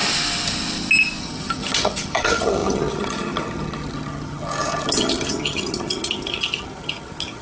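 Water pouring or running, with a short beep about half a second in and a few sharp clicks of hard coffee gear.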